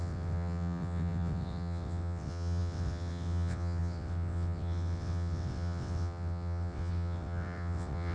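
Vintage Solo Rex chainsaw's two-stroke engine idling steadily, its chain stopped where aramid fibres pulled from the protection trousers have wound into the drive sprocket and jammed it.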